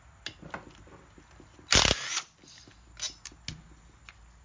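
Light clicks and taps of metal engine parts and hand tools being handled on a workbench, with one loud, short metallic clatter about two seconds in.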